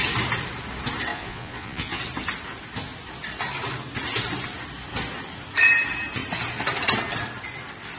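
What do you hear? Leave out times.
Automatic round-bottle labeling machine running.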